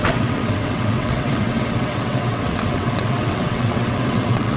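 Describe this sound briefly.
Commercial kitchen cooking: a steady sizzling stir-fry in a large pan with a few utensil clicks.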